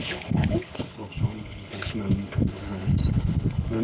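A steady, high-pitched insect drone, like cicadas or crickets, with quiet voices murmuring beneath it.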